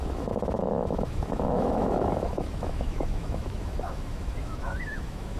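Low, gurgling water rumble close to the float tube, louder in two rough stretches in the first half, with a few faint clicks. Just before the end, sharp splashing starts as a pike thrashes at the surface on the line.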